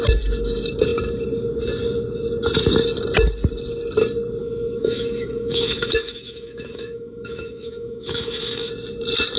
Sound effects > Other
Breaking small styrofoam pieces. My cat HATES it. LOL Recorded on iPhone 16e. Placed it inside a small cookie jar with no lid for a bit of natural reverb.
Annoying, Funny, Random, Styrofoam, Sueaks